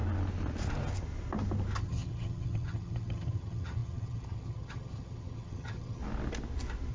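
Light ticks and small clicks at uneven intervals, one louder click about one and a half seconds in, over a low steady hum that drops away around four seconds in.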